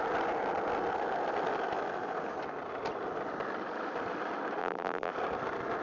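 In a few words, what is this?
skateboard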